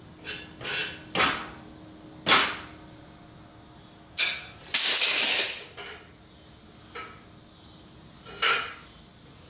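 Steel clanking and scraping as a length of metal strap is handled against an old Model T frame rail: a string of separate clanks and knocks, with one longer scrape lasting about a second near the middle.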